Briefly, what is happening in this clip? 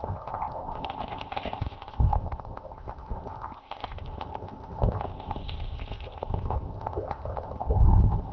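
Muffled underwater gurgling and sloshing of water, with many irregular low thumps, as heard with the microphone below the surface.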